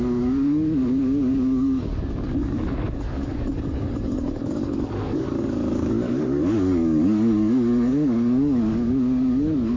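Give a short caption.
Honda CR500's single-cylinder two-stroke engine being ridden hard, its pitch rising and falling quickly with the throttle.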